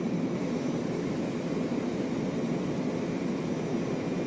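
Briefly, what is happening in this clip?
Steady Fokker F100 flight-deck noise on approach: a constant rush of airflow and jet engine sound.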